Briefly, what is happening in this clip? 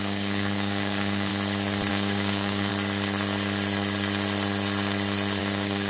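Slayer-exciter Tesla coil running, its spark streamer making a steady electric buzz and hiss.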